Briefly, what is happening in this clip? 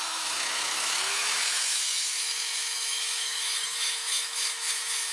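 A few knocks as the steel cleaver blade is handled at a bench vise. After a short break, a hand drill fitted with an abrasive disc grinds the flat of the blade.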